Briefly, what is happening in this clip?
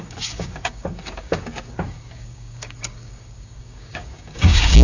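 Scattered light clicks and knocks inside a Toyota 4Runner's cab.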